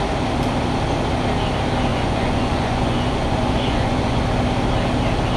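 Fire-rescue truck idling: a steady low engine rumble with a constant hum.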